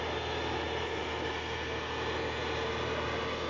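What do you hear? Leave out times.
Truck engine running steadily to power the hydraulics of a truck-mounted knuckle-boom crane with a block clamp, a continuous drone with a steady hum. A few short knocks from the crane come through.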